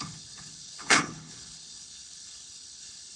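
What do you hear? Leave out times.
Aluminium crosscut fence of a sliding table saw knocked into place on its outrigger frame.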